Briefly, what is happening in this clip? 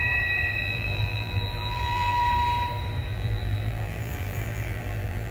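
CSX double-stack intermodal freight cars rolling past with a steady low rumble.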